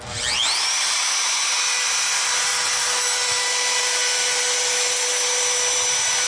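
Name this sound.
router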